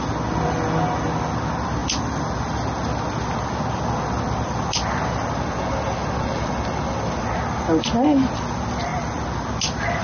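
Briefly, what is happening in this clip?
Hand pruners snipping through zinnia stems.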